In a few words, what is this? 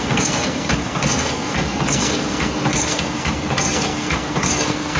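bag-making machine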